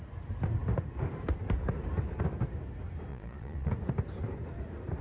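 Aerial firework shells of a large display bursting in quick succession: many sharp bangs at irregular spacing, several a second, over a steady low rumble.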